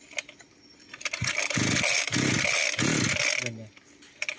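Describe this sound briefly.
Small brush cutter engine pull-started: several short pulls on the recoil starter.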